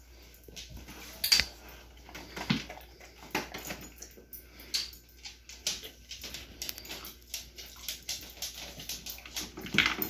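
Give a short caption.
Dog eating from a slow feeder bowl: irregular clicks and clatter of food and muzzle against the bowl, with wet chewing and licking between them.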